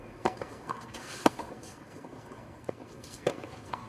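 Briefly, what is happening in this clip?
Live courtside sound of a clay-court tennis rally.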